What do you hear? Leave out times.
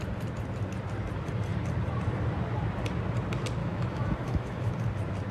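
Scattered small clicks and taps of tools and small parts being handled during a phone charging-port repair, over a steady low hum.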